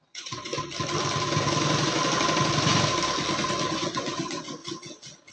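Sewing machine stitching along a seam at a steady speed. It starts about a third of a second in and runs evenly, then slows into a few short bursts and stops near the end.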